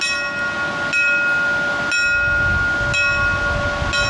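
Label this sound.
church bell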